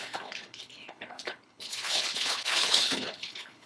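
Cardboard box and plastic packaging being handled as a gown is unpacked: scattered crinkles and rustles, then a louder crinkling rustle lasting about a second and a half, starting about two seconds in, as the dress is pulled out.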